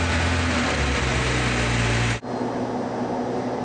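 1966 Jaguar E-Type's 4.2-litre twin-cam straight-six idling steadily while it warms up. About two and a half seconds in, the sound cuts off abruptly to a quieter idle.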